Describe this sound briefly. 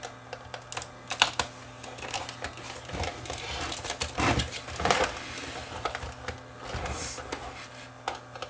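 Irregular plastic clicks, taps and short scrapes of hands handling and prying at a JVC camcorder's plastic viewfinder housing, with a faint steady low hum underneath.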